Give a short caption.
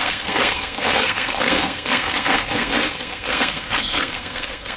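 Clear heat-shrink plastic film crinkling in a run of irregular crackles as a bag with heat-sealed edges is pulled open slowly by hand.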